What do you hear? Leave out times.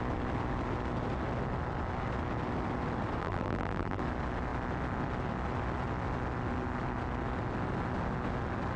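Aerolite 103 ultralight's engine running at steady cruise power in flight, heard from the open cockpit over a constant rush of air.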